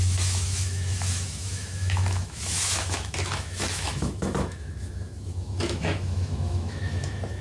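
Salt poured from a bag into a plastic food container, a hissing pour with rustling, followed by a few light clicks and knocks as the plastic box and its lid are handled. A low steady hum runs underneath.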